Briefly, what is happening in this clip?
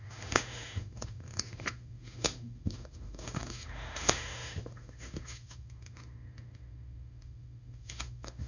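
Pokémon trading cards being handled on a cloth bedcover: irregular sharp clicks and flicks as cards are picked up and dropped, with short rustles of card and fabric.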